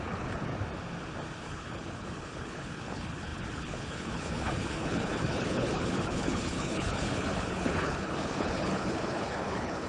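Mercedes-Benz Arocs 8x8 tipper truck rolling slowly over wet gravel and mud: a steady rushing noise of heavy tyres on gravel and mud, growing a little louder about halfway, with a few small knocks.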